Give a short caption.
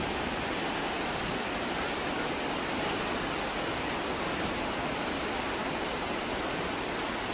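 Sea surf breaking along a rocky beach: a steady rush of waves.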